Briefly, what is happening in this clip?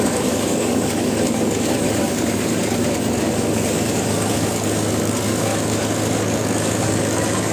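Tractor-driven paddy thresher running steadily on the tractor's PTO shaft, a constant loud mechanical hum of the threshing drum and tractor engine.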